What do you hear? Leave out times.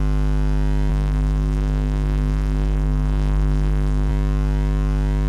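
A steady, loud low hum with a stack of overtones. It holds one unchanging pitch throughout, with no breaks.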